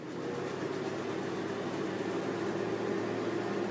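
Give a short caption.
Telehandler's diesel engine running to drive a hydraulic slurry mixer.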